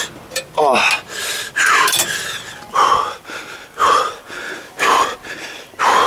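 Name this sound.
breathing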